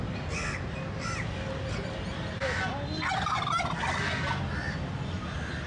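Poultry calling at a market bird stall: several short calls, the loudest a wavering burst about three seconds in, over a steady low background rumble.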